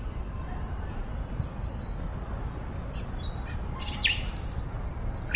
Gustav-Meyer-Allee, Berlin, Deutschland - Nightingale in the park
Nightingale in the park, a couple passing by, children on a playground, distant traffic noise